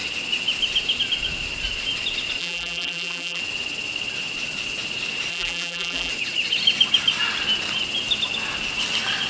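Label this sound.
bird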